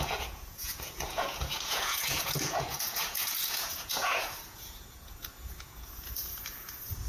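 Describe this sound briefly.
A paperboard knife box being opened by hand: irregular scraping, rustling and sharp clicks as the cardboard and its paper wrapping are handled and the inner box slides out of its sleeve.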